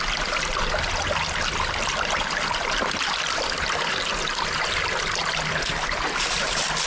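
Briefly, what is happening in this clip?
River water running with a steady rush.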